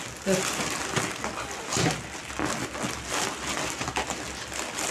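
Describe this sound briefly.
Plastic packaging crinkling and rustling as it is pulled open and off by hand.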